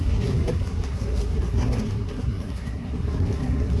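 Inside a moving city bus: a steady low rumble of the engine and road, with occasional short clicks and rattles from the bus's fittings.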